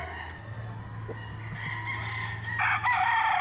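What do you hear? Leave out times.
Gamefowl roosters crowing: long drawn-out crows, several overlapping, in three spells.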